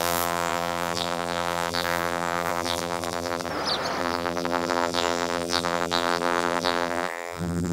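Small birds, house sparrows, chirping in short, scattered high notes over a steady outdoor background hiss. The background noise cuts off abruptly near the end.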